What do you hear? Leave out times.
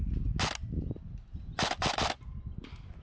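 Airsoft rifle firing sharp, snappy shots in short quick strings: one shot.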